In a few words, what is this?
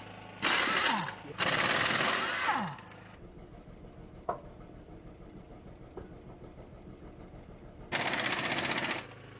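impact wrench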